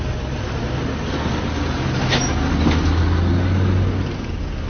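Road traffic passing close: a flatbed truck's diesel engine running as it goes by, then a car, with the engine hum loudest about three to four seconds in and fading after. A single sharp click sounds a little over two seconds in.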